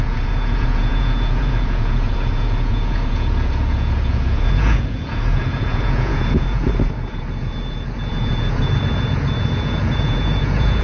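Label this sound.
truck engine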